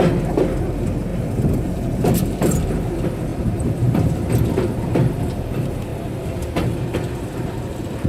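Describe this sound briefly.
Open-air sightseeing rail cart running along the track: a steady low engine and rolling rumble, with irregular sharp clicks and knocks from the wheels over the rail.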